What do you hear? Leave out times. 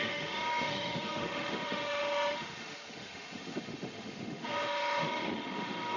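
Vessels' horns in the harbour sounding three long blasts, several pitches together like a chord, with short gaps between, blown as a salute for a funeral.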